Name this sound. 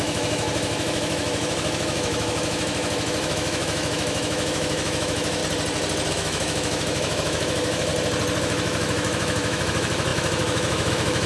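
scooter engine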